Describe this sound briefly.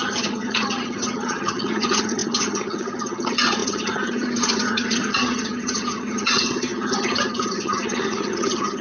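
Oiled flour dough being kneaded and pressed by hand in a stainless steel bowl, with irregular knocks and clinks of hand and dough against the metal bowl. A steady low hum runs underneath.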